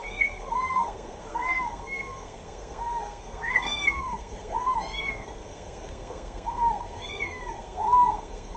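Kittens mewing repeatedly: about a dozen short, high-pitched mews, each rising and falling, coming roughly once a second or faster.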